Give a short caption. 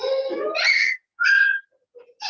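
A young child's high-pitched voice in several short bursts, the pitch sliding up and down, with brief silences between them, heard over a video-call link.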